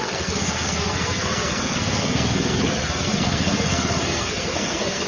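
Shallow stream trickling and running over rocks, with a small-scale RC truck's wheels splashing through the water. The splashing grows a little louder from about two to four seconds in.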